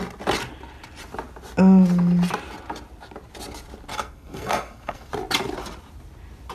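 Small plastic camera parts and a cardboard box being handled on a tabletop: scattered clicks and knocks, the sharpest a little past halfway, with a short hummed voice sound about one and a half seconds in.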